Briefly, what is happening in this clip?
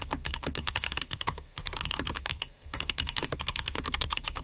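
Custom Dreadnought mechanical keyboard typed on steadily: quick, dense key clacks from lubed Everglide Aqua King linear switches, with a few short breaks in the typing.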